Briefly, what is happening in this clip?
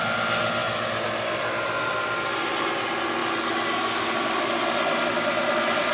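Radio-controlled scale Mil Mi-8 model helicopter running, a steady whine of its drive and rotor as it lifts off and flies.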